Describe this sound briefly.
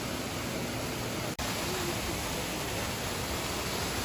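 Steady rush of falling water from the elephant pool's waterfalls and fountain.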